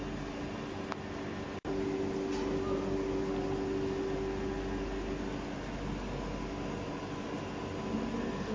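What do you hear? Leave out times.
Steady hum of an electric fan running, with two low droning tones.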